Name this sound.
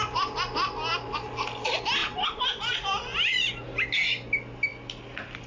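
laughter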